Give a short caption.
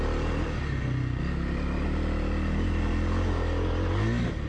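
2020 Kawasaki KLX300R's single-cylinder four-stroke engine running under way, its pitch rising and falling again and again as the throttle is opened and closed.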